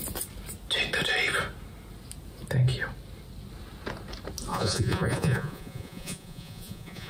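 Indistinct whispering in three short bursts: about half a second in, around two and a half seconds in, and between four and a half and five and a half seconds in.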